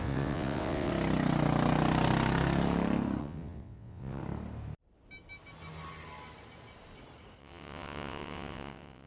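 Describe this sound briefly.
Motorcycle engine running and accelerating amid street traffic, swelling and easing as it goes.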